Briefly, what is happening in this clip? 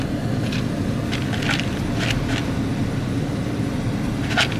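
Steady low rumble of a car creeping along, heard from inside the cabin.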